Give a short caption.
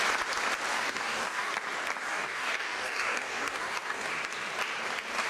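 Audience applauding.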